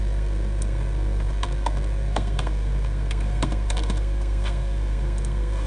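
Typing on a computer keyboard: scattered, irregular key clicks, most of them between about one and five seconds in, over a steady low electrical hum.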